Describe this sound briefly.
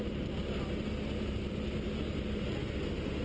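Piper PA-38 Tomahawk's four-cylinder Lycoming engine and propeller running steadily in cruise, heard from inside the cabin as an even drone.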